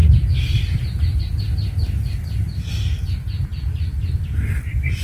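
A bird calling in a fast, even run of short high chirps, about six a second, stopping about a second before the end, over a steady low rumble.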